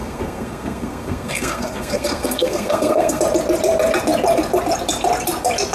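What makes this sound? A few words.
pouring water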